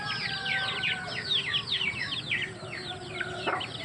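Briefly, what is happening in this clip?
A brood of chicks peeping without pause, many short falling high peeps overlapping, with hens clucking now and then among them.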